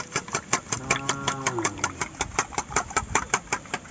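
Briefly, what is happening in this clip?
Eggs being beaten with a spoon in a stainless steel bowl.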